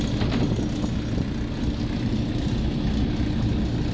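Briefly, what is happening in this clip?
Motorboat engine running steadily under way, a low rumble mixed with the wash of water.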